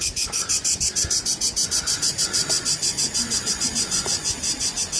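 Cicadas singing in the pines, a steady, rapid, even pulsing buzz.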